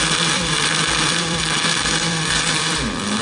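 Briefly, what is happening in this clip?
Arc of a Kawasaki welding robot's wire-fed torch welding a steel H-beam connector.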